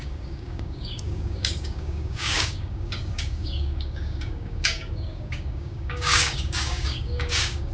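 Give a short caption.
Scattered short metal clinks and scrapes from tools and engine parts being handled, over a steady low hum.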